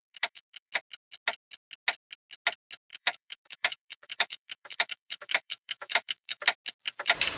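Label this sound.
clock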